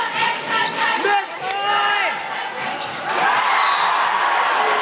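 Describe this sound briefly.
Live basketball game sound in a gym: the ball bouncing on the hardwood, sneakers squeaking, and a crowd shouting and cheering throughout.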